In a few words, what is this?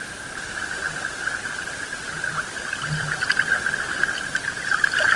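water splashing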